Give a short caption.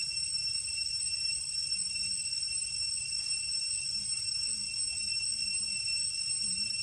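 A steady, unbroken high-pitched whine, one tone with its overtones, over a low rumble.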